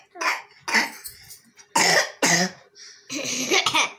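A person coughing: a run of about five short coughs, the last a little longer.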